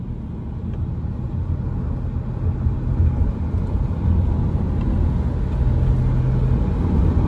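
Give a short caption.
Car driving, heard from inside.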